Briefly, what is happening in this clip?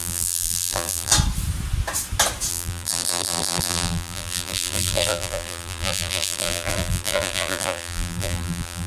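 Metal spoon clinking and scraping against a steel saucepan while food is spooned in and stirred, with several quick runs of taps on the pot.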